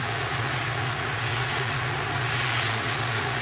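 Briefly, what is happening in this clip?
Steady low hum of room noise.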